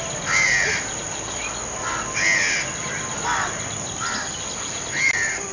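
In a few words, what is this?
crow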